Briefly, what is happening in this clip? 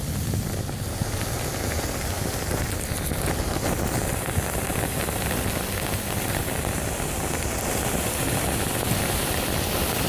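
A beeswax and cattail-fluff torch flaming in a small clay bowl, a steady crackling, hissing burn.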